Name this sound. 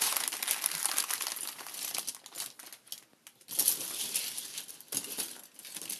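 plastic packaging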